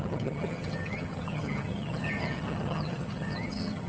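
Wild birds calling: a chorus of short whistled chirps repeating every second or so, some notes falling and some rising, over a steady low hum.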